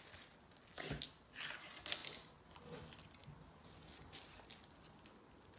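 Homemade green slime being kneaded and stretched by hand, giving a few short wet clicks and squelches; the loudest is a sharp crackle about two seconds in, and it goes quieter after that.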